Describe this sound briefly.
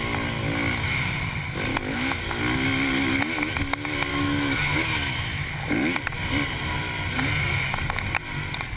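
KTM motocross bike's engine revving up and easing off again and again as it is ridden.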